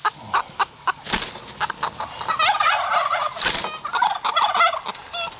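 Poultry calling: a run of quick, short clucks, then warbling calls around the middle and again near the end, with two sharp knocks in between.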